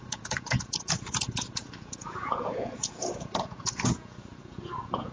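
Typing on a low-profile computer keyboard: quick, irregular key clicks, with one louder key strike about three and a half seconds in.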